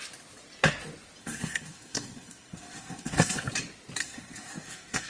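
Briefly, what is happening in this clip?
Irregular sharp knocks and clinks, a few with a short ring.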